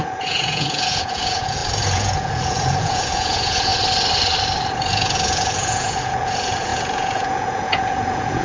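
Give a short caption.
Wood lathe spinning a wooden vase blank while a hand-held turning chisel cuts and scrapes it, with a steady hum underneath.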